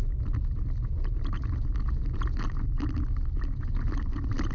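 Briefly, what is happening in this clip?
Chevy Colorado ZR2 pickup driving on a rough gravel road, heard from inside the cab: a steady low rumble of engine and tyres with frequent clicks and rattles.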